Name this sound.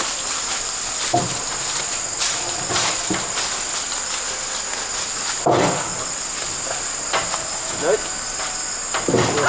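wood planks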